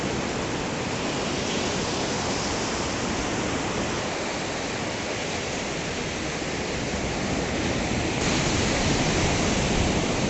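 Ocean surf washing onto a sandy beach, a steady rush of noise that grows louder about eight seconds in.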